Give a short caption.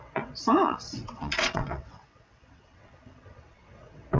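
A woman's voice making short murmurs.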